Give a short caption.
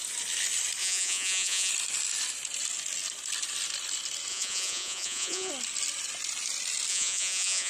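Toy steam train running around its plastic track: a steady rattling clatter from its small motor and wheels.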